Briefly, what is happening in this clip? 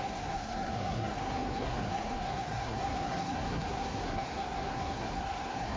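A 250-size FPV racing quadcopter's brushless motors and propellers whining at a nearly steady pitch over a rush of wind noise, heard from the camera on board. The propellers are badly shredded.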